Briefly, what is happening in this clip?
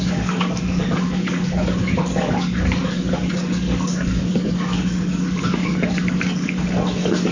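A pit bull eating bread from a hand, with wet chewing and licking clicks over a steady low hum.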